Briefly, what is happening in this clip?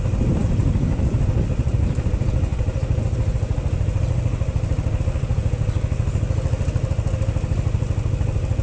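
Maxi scooter's single-cylinder engine running at low revs while the scooter rolls slowly: a steady low rumble with a constant tone above it.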